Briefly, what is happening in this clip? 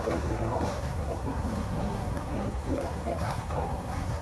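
A person's voice talking faintly, the words not made out, over a low steady rumble.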